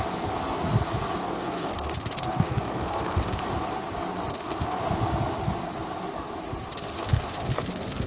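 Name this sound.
insects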